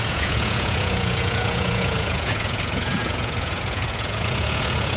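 New Holland tractor's diesel engine running steadily under load as it drags a land leveller through loose soil.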